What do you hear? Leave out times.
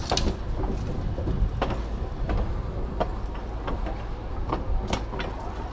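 Slow-moving work train rolling over old jointed track: a low rumble with irregular sharp clicks and knocks as the wheels cross the rail joints.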